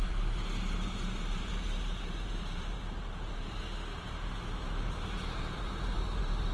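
Strong wind buffeting the microphone during a snowstorm: a steady low rumble with a hiss over it.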